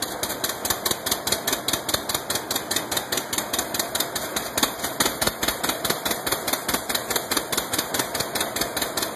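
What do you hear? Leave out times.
Early vintage tractor engine running steadily on its first start under its owner.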